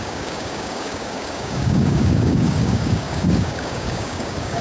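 Wind buffeting the microphone over a steady rush of river water, with a stronger gust of low rumble from about one and a half to three and a half seconds in.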